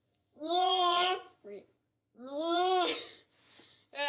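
A girl's voice making two drawn-out wordless vocal sounds, each about a second long with a steady pitch, the second ending in a laugh.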